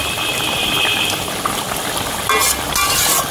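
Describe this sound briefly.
Fish curry simmering and bubbling in a metal karai, with a flat metal spatula stirring through it and scraping and clacking against the pan in three spells.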